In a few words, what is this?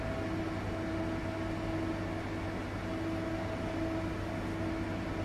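machine hum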